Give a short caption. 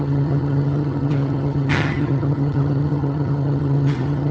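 Steady hum of a Weil-McLain gas-fired hot water boiler running, with a few faint clicks scattered through.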